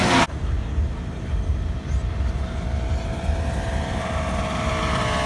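Paramotor engine and propeller droning as it flies past low overhead, the pitch dropping near the end as it goes by. A louder, closer engine sound cuts off abruptly about half a second in.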